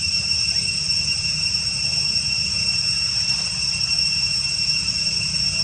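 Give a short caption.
Steady, high-pitched insect chorus droning without a break, over a constant low rumble.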